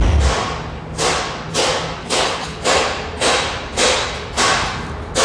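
Steady hammering, about two blows a second, each strike ringing on with echo in a large hard-walled room. A short squeal that rises and falls comes right at the start.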